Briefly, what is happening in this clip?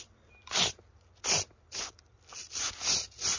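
A broom sweeping snow out of a miniature-railway track switch.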